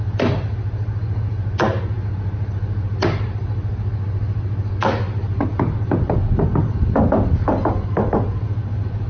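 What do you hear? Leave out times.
A small bar magnet clicking onto the steel body panels of a 1957 Chevrolet Bel Air wagon in a magnet test of the bodywork for filler.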